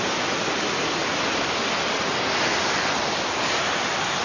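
Water rushing steadily through a dam spillway: a constant, even churning of whitewater.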